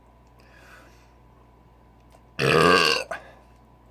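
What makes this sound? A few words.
burp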